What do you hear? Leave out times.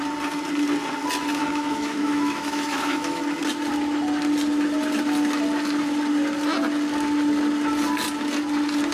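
Hurom H320N slow juicer running, its motor humming steadily while the auger crushes celery, with irregular cracking and snapping of the stalks throughout.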